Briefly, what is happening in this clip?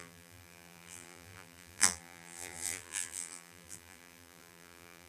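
Thick matte tarot cards being turned over and laid down one at a time on the deck.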